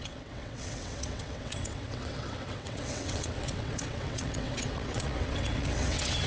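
Combination wrench turning the nut on a bearing puller, with scattered small metal clicks and clinks, as a sealed wheel bearing is drawn out of a late-model Harley-Davidson wheel hub. A steady low hum grows louder toward the end.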